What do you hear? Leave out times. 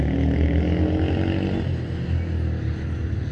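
Small ATV (quad bike) engine running as it rides along, its pitch rising and falling with the throttle.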